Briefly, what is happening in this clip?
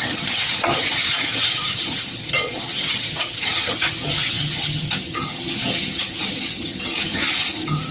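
Onions and mixed vegetables sizzling in a metal kadai, with scrapes and clinks of a steel spatula against the pan as they are stirred.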